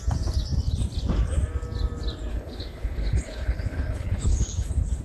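Lamb bleating twice: a long bleat about a second in, then a second, higher bleat just after the middle.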